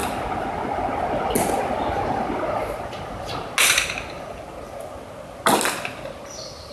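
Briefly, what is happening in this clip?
Jai alai pelota striking the fronton's walls and floor and the players' wicker cestas.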